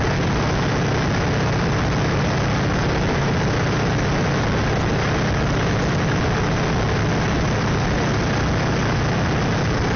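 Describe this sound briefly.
Open-cockpit biplane's engine and propeller running steadily in cruising flight, with a low drone under an even rush of air, heard from a camera mounted on the airframe.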